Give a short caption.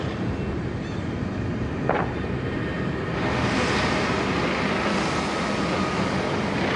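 Outdoor waterfront ambience with wind buffeting the microphone, and faint bird calls here and there.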